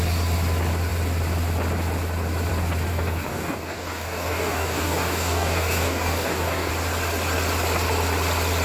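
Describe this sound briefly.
Tour boat's engine running under way with a loud, steady low drone, heard from the stern deck.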